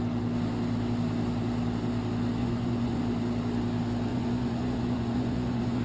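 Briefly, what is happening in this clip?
A 12-year-old heat pump outdoor unit running loudly just after start-up.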